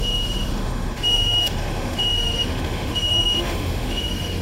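Reversing alarm of a city bus backing up: a high beep about half a second long, repeated about once a second, five times, over the low running of the bus's engine.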